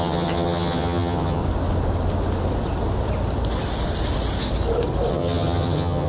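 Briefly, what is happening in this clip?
Outdoor ambience: a steady low rumble with a few short, faint bird calls scattered through it.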